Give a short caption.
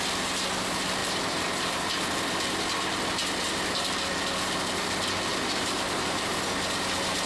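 Lippel Jacaré 700 forestry wood chipper, driven by its diesel engine, running steadily under load while chewing through fed tree branches, a continuous engine drone with dense crackling from the wood being chipped.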